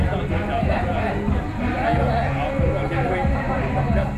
Hutoushan Park, Taoyuan County - dancing
Group of elderly people were dancing, Sony PCM D50 + Soundman OKM II